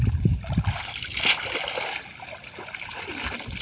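Water splashing and sloshing as a mesh fishing net is worked through shallow muddy water at the bank, with one sharper splash about one and a half seconds in.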